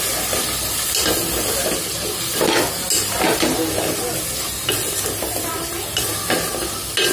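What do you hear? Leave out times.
A wooden spatula stirs green beans and potatoes in a stainless steel pot over a gas flame, knocking against the pot several times over a steady sizzle.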